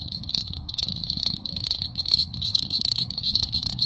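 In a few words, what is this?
frog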